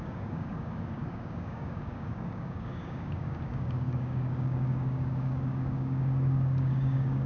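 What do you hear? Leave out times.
Steady low rumble of road traffic with the hum of passing engines.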